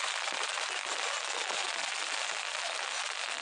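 A steady, fine crackling hiss of outdoor background noise, like light rain pattering, with one short dull thump about three-quarters of half a second in.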